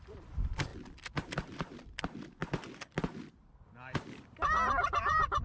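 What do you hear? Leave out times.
Canada goose honking.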